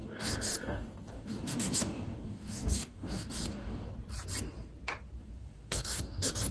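A hand nail file rasping across acrylic nails in short strokes, coming in quick runs of two or three with brief pauses between them.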